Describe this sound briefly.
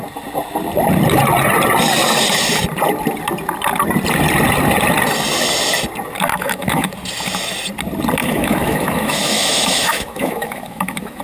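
Scuba diver breathing through a regulator underwater.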